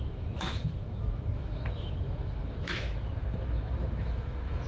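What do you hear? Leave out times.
Golf irons striking balls on a driving range.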